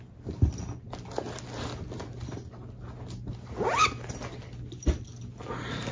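Clear plastic project bag and paper chart being handled: soft rustling and small knocks, with a short rising zip about three and a half seconds in.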